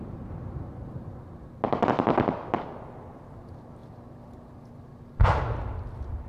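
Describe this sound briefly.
Aerial firework shells bursting.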